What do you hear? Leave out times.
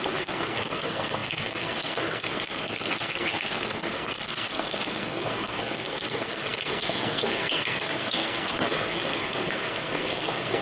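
Batter-coated banana fritters deep-frying in a wok of hot oil: continuous sizzling and crackling, with a few sharper clicks.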